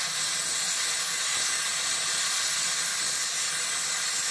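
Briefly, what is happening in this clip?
Gas torch flame hissing steadily as it heats a platinum blob to sweat its rough back surface.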